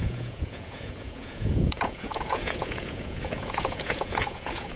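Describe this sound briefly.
Mountain bike riding fast downhill over dirt, rocks and wooden planks: tyres rumbling and the bike rattling and clattering, with heavy thumps over bumps.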